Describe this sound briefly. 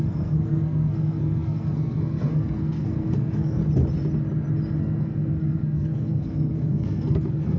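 Inside a VMZ-5298.01 trolleybus under way.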